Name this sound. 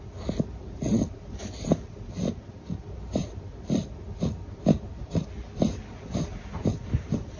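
puppy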